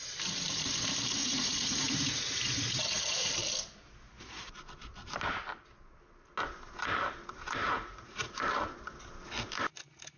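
Kitchen tap running into the sink for about three and a half seconds, then shutting off. After that comes a knife slicing a carrot on a cutting board: a dozen or so sharp, uneven taps.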